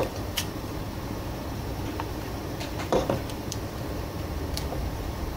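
Light clicks and taps from handling an opened Lava Iris 42 smartphone and a precision screwdriver. Two sharper clicks come about three seconds apart, with a few faint ticks between them.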